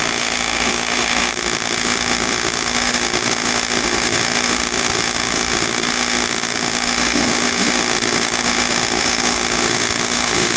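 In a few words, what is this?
welding arc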